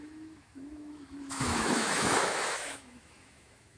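Small sea waves washing up on a sandy beach, with one wave surging in loudly about one and a half seconds in and fading after about a second and a half. A faint low humming tone sounds under the first half.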